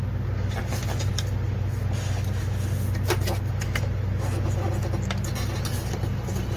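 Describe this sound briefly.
Light rubbing and scraping as a ribbed serpentine belt is worked onto the crank pulley by hand, with a few sharp clicks from the wrench and belt handling.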